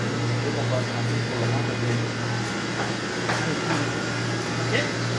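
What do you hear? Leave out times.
Steady low hum and noise of commercial kitchen machinery in a dishwashing area.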